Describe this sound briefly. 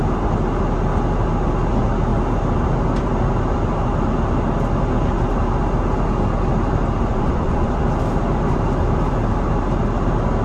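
Steady cabin noise inside an Airbus A330-900neo airliner in flight: an even rushing roar of airflow and its Rolls-Royce Trent 7000 engines.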